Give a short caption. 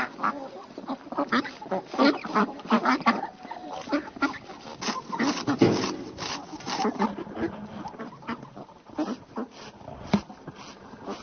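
A flock of domestic ducks quacking continuously in many short, overlapping calls as they crowd round to be fed.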